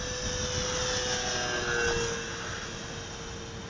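Electric motor and propeller of an E-flite P-47 Thunderbolt radio-controlled plane whining faintly overhead, growing louder to about halfway and then fading, its pitch dropping slightly.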